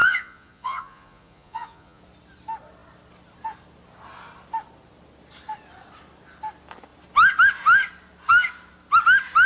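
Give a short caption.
A man whistling through cupped hands in imitation of a saracura (wood-rail) call.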